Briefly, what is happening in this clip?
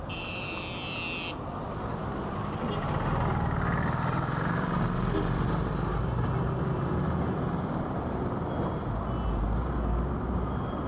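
Busy road traffic heard from inside a moving vehicle: a steady rumble of engines, tyres and wind.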